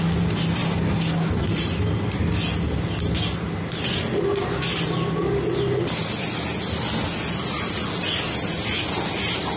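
Y-shaped vegetable peeler scraping the skin off a raw potato in short, quick strokes, then off a carrot.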